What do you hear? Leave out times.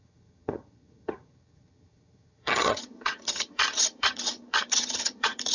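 Two single clicks.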